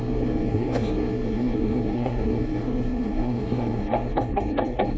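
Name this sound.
stick blender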